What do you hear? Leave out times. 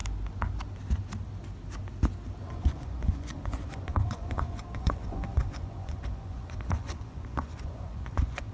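Silicone push-pop fidget toy.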